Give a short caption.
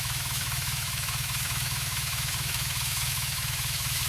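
Small farm tractor's engine running steadily, with a hiss over it.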